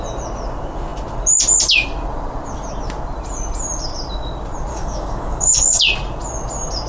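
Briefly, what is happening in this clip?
Small garden songbirds calling.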